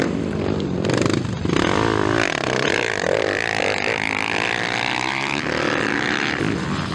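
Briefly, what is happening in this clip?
Motocross dirt bikes racing on a dirt track, their engines revving up and dropping back again and again as the riders accelerate and shift. At times several engines overlap.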